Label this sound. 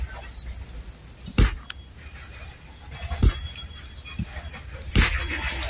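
knocking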